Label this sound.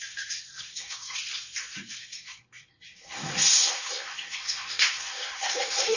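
shower water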